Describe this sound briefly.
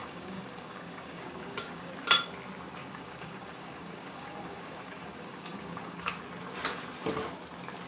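Spinach cooking in a pan on a gas stove, a steady simmering hiss, with a few sharp clinks of a knife against a glass blender jar as tomato paste is scraped out into the pan.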